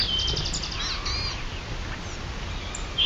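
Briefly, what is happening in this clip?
Several songbirds calling and singing in a morning chorus: many short chirps, whistles and trills overlap throughout, over a faint low rumble.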